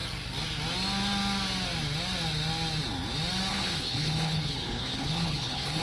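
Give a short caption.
Two-stroke chainsaw cutting a large fallen tree trunk, its engine revving up and dropping in pitch again and again as the chain bites into the wood.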